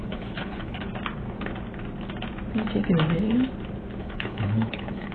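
A person's low murmured 'mm' about three seconds in, falling then rising in pitch, and a shorter low 'mm' a little later, over faint scattered light clicks and rustling.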